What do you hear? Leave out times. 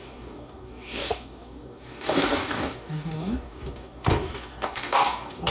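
Kitchen handling noises at a counter: a short rustle.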